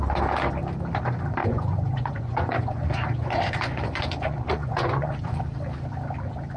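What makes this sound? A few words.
plastic packaging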